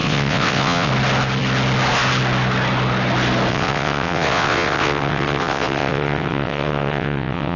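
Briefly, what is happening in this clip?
Voodoo, a modified P-51 Mustang air racer, with its Rolls-Royce Merlin V-12 at full power on the takeoff run.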